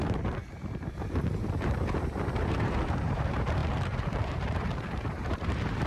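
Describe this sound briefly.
Wind buffeting the microphone during a fast zip-line descent, loud and dense.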